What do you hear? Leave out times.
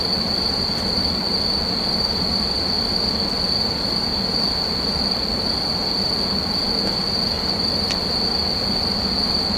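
Cooling blowers of an EF64 electric locomotive running steadily at speed while it stands: an even hum with a constant high-pitched whine.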